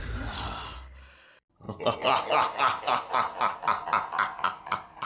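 A man laughing in an even run of short, pitched chuckles, about four a second, for some three seconds. Before it a low rumble fades out to a brief silence.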